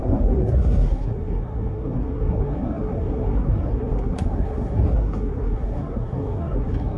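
Low, steady rumble of a 2019 GMC Yukon's V8 engine and road noise heard inside the cabin, driving with the foot eased off the throttle. The engine is misfiring on cylinder 5 at light throttle, which the mechanic leans toward blaming on the fuel injectors.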